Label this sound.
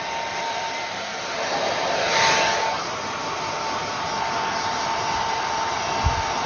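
hair dryer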